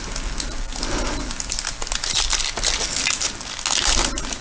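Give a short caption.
Wrapper of a baseball card pack crinkling and tearing as it is opened by hand, with faint clicks as the cards are handled.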